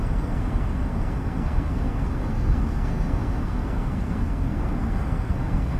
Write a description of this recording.
one minute for this corner - ob železnici 30